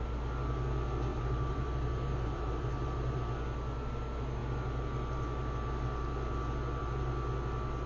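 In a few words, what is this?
air conditioner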